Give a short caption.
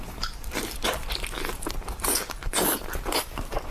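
Close-miked eating of a spicy roast chicken: biting and wet chewing of the meat and skin, with tearing as pieces are pulled off the bird. An irregular run of crisp clicks and crackles, busiest in a few spells.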